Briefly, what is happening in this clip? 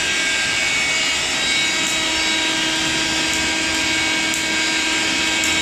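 The 'dragon's breath' electric fire blower cuts in suddenly and runs steadily with a motor whine and rushing air, blowing into a burnt-down charcoal fire to bring its heat back up.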